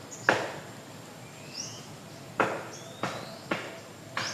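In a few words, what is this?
knocking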